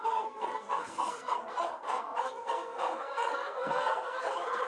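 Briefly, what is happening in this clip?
A flock of brown laying hens clucking and calling together, many overlapping calls without a break, with scattered light clicks and knocks among them.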